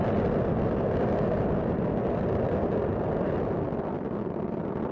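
Space Shuttle Discovery's solid rocket boosters and main engines firing during ascent: a steady, crackling rocket rumble that eases slightly past the middle and builds again near the end.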